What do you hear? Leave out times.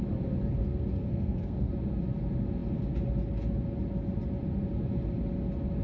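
Airliner jet engines and cabin noise heard from inside the cabin while taxiing.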